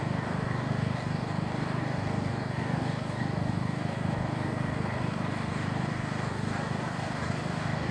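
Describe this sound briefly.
Troy-Bilt riding lawn tractor's engine running steadily as the tractor is driven over the plot.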